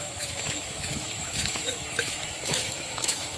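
Footsteps walking along a gravel road, a soft crunch at walking pace.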